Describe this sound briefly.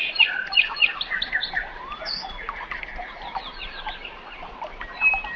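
Recorded birdsong with chirps, short trills and whistles over a faint hiss.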